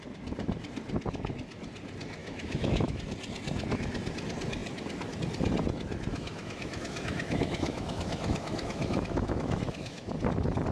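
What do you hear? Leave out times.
Passenger train coach running along the track, heard from the coach window: the wheels clatter irregularly over the rails against a steady rush of running noise and wind.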